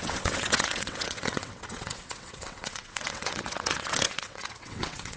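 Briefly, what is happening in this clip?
A crinkly plastic candy bag crumpled and shaken fast and hard right up against the microphone, a continuous rapid crackling that stops briefly a few times.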